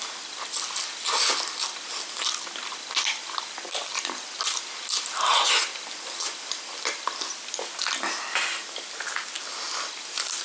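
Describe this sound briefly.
A man chewing and biting mouthfuls of flatbread, rice and roast chicken eaten by hand, with many short sharp mouth clicks at an uneven pace.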